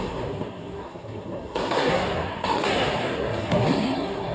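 Squash ball being served and rallied: a series of sharp smacks of racket on ball and ball on the walls, starting under two seconds in, each ringing on in the enclosed court.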